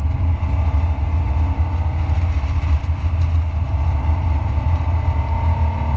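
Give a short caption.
In-cabin sound of a 1991 Honda NSX's mid-mounted 3.0-litre V6 pulling hard at track speed over a steady low rumble.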